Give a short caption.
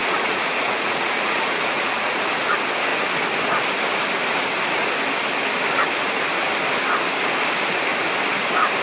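Steady rushing of falling water, as from an aviary waterfall, even and unbroken throughout.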